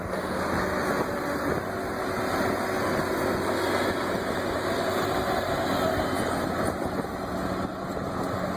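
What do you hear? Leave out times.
Diesel engine of a John Deere crawler dozer running steadily under load as it pushes a root rake through cleared ground.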